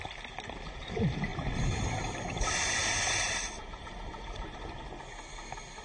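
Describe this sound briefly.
Scuba diver breathing through a regulator underwater.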